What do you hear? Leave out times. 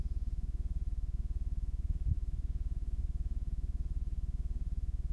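Steady low electrical hum and noise from playback of a blank stretch of videotape.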